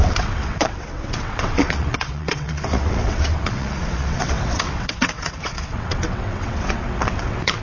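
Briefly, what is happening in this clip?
Skateboards rolling on rough concrete with a steady low rumble, broken by many sharp clacks as decks hit the ground and the edge of a concrete ledge during noseslides.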